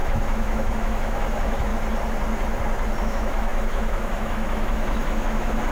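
Aquarium pump running: a steady low hum under an even rushing noise.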